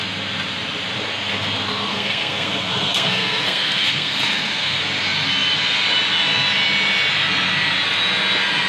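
Mini popcorn-making machine running: a steady drone with a constant low hum underneath, and a light click about three seconds in.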